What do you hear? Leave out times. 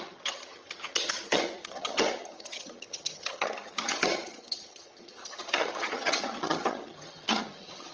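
Cardboard box and plastic packaging handled while an RC truck is unpacked: irregular rustling and scraping with many small knocks and clicks as parts are lifted out and set down.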